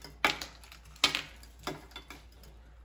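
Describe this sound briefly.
Ice being handled against a glass flask: groups of sharp clinks and knocks.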